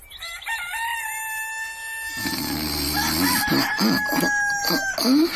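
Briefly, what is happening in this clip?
A cockerel crowing at daybreak.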